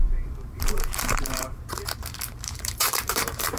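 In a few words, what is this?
plastic wrapper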